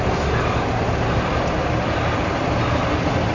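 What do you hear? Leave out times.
Ready-mix concrete truck's diesel engine running steadily, a low even drone.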